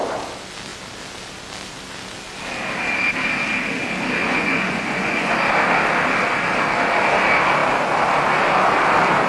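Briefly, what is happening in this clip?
Jet aircraft engines.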